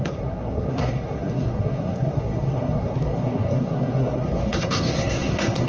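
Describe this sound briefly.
Metal candy scrapers and tools clinking and scraping on a stainless-steel bench as a batch of hot candy is worked.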